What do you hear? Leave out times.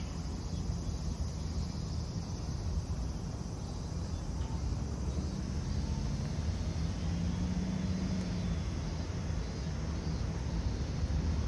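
Outdoor ambience: a steady low rumble with a faint, steady high insect drone above it.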